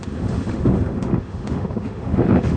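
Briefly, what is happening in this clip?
Strong, gusty wind buffeting the microphone, rising and falling.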